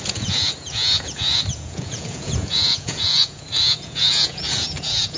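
Long-tailed shrike, a parent of the nestlings, giving short, harsh calls over and over, about two or three a second.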